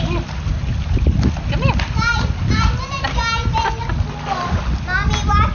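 Children's high-pitched calls and shouts, with water splashing as they swim in a pool. The calls come in a run in the middle and again near the end.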